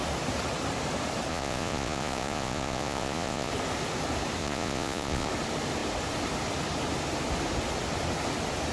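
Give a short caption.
Rocky forest creek rushing steadily over stones and small cascades, a constant even rush of running water.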